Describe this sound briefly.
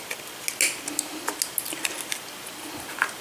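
Needle-nose pliers working the retaining clip off the back of a CES euro lock cylinder: scattered small metallic clicks and scrapes.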